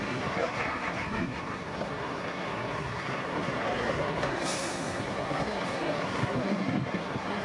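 Diesel engines of a DAF XF truck and a Liebherr wheeled excavator running steadily side by side, with a short air-brake hiss about four and a half seconds in.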